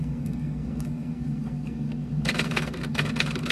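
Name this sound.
hum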